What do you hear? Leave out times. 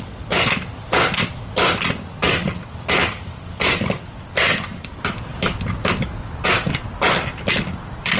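Impress plastic table fan being smashed.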